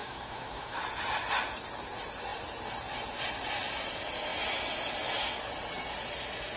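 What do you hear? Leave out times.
Gravity-feed airbrush spraying paint with a steady hiss that swells in short passes.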